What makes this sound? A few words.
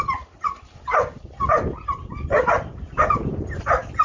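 dog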